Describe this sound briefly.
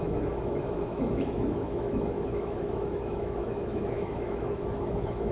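Room tone.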